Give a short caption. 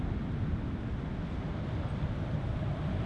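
Steady wind rumble on the microphone over the wash of choppy open water, an even noise with no engine tone standing out.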